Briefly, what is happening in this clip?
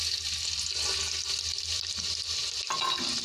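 Chopped onions sizzling in hot oil in a pressure cooker, starting suddenly as they go into the pan. A steel ladle scrapes and clicks against the pot as they are stirred.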